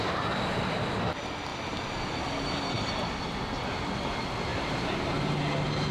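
Jet engine of a USAF Thunderbirds F-16 Fighting Falcon running at low power during its landing rollout on the runway: a steady rush with a high whine over it. The level drops abruptly about a second in.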